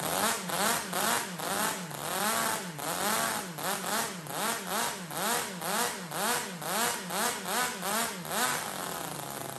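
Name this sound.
model engine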